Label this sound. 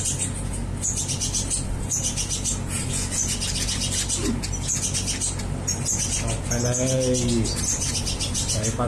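canary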